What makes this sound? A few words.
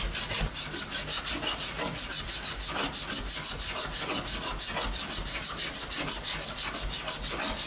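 scrubbing brush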